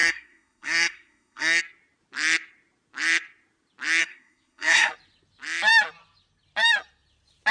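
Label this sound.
duck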